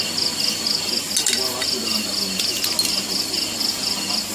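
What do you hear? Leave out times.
Insects chirping in a rapid, evenly pulsed high trill that runs on without a break.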